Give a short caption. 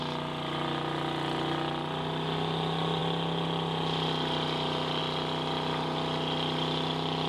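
Ford mud-bog truck's engine running at steady, held revs while the truck sits bogged down in deep mud, its pitch barely changing.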